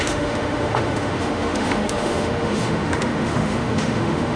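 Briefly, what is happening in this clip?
Scattered light clicks and taps of metal bicycle parts being handled as a handlebar stem is fitted onto the fork's steerer tube and headset.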